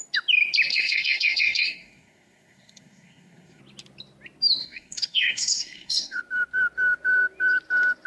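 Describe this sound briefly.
A songbird singing four phrases of fast trills and whistled notes, with pauses between them.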